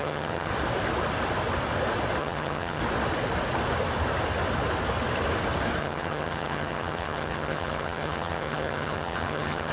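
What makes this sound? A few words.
stream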